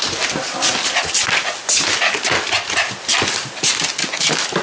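A two-month-old golden retriever puppy's paws pattering on the floor: a run of light, irregular clicks and taps as it trots about.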